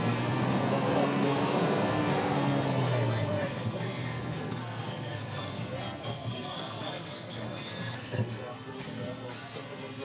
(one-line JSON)
{"title": "Cra., Itagüi, Antioquia, Colombia - Bus integrado Calatrava", "date": "2021-11-09 06:30:00", "description": "Bus integrado metro Calatrava\nSonido tónico: Música, avisos publicitarios, conversaciones, motor\nSeñal sonora: Motos\nTatiana Flórez Ríos - Tatiana Martínez Ospino - Vanessa Zapata Zapata", "latitude": "6.18", "longitude": "-75.59", "altitude": "1536", "timezone": "America/Bogota"}